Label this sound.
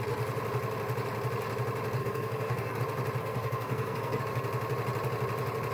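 overlocker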